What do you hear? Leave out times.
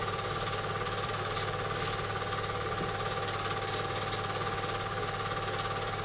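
Film projector running steadily: an even motor hum with a fast, unbroken mechanical clatter, the sound of an old home movie being played back for transfer.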